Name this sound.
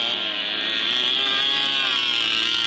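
moped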